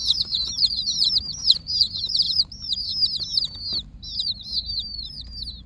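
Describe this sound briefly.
A flock of domestic chicken chicks peeping nonstop, many short high cheeps overlapping into one continuous chorus.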